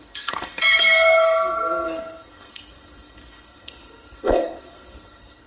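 Tableware clinking: a few light clicks, then about a second and a half in a utensil strikes a dish, which rings out clearly and fades over about a second and a half. A single short knock comes near the end.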